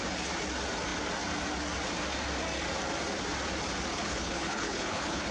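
Vehicle engine running steadily under a loud, even wash of noise, strongest at the low end.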